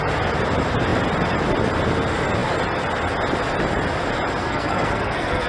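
Steady city traffic noise and street bustle, an even rumbling hiss with no single sound standing out.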